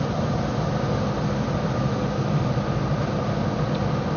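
Steady machine hum with a faint whine, as of an appliance running.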